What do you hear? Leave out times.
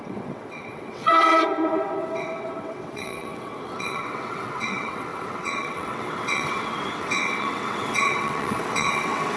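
NJ Transit commuter train arriving, led by a Comet cab car.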